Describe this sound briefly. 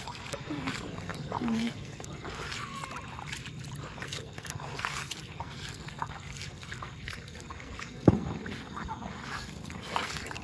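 Bare feet wading and splashing through shallow water lying over grass, in irregular sloshing steps.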